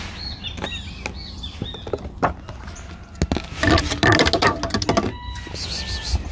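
A sharp tap, then a quick flurry of knocks and scrapes against a vehicle's hard plastic body about three and a half seconds in, as the cat climbs onto it close to the microphone.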